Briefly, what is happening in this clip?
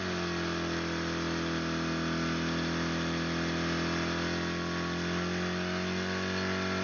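Portable fire pump engine running hard right after being started.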